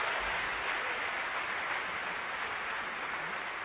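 Audience applauding: a dense, steady clapping that slowly fades.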